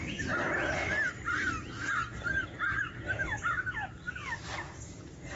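Boston Terrier puppies whining and whimpering in a rapid string of short, high-pitched cries, several a second, some dipping in pitch. The cries die away about four and a half seconds in.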